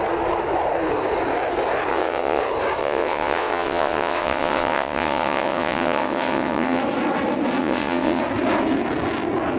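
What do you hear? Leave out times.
Jet noise from an F-35 Lightning II's single Pratt & Whitney F135 turbofan as the fighter climbs away.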